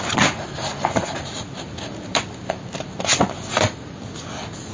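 Paperback book pages flipped and riffled by hand: a string of short, sharp papery snaps, the loudest about half a second in, with a cluster near the end.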